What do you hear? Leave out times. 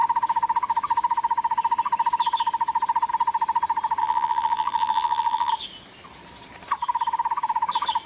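Takur bukit barbet calling.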